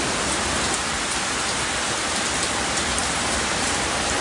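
Heavy rain pouring steadily: a dense, even hiss.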